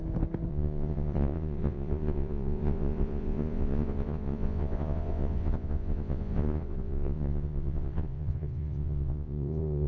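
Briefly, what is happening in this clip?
Lotus Elise 111R's 1.8-litre Toyota four-cylinder, breathing through a Larini Stage 2 aftermarket exhaust, running hard at track speed.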